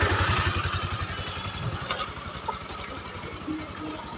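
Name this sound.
vehicle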